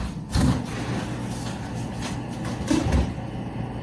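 A few dull knocks and thumps in a small kitchen, about half a second in and again about three seconds in: footsteps across the floor and the refrigerator door being opened.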